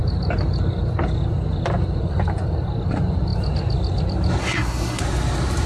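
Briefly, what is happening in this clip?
An insect chirping in short, evenly pulsed trains over a low steady hum, with scattered light clicks and knocks.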